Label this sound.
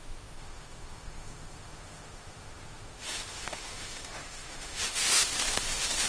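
footsteps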